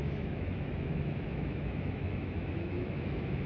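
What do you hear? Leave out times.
Steady low rumble with a faint constant hum, unbroken throughout.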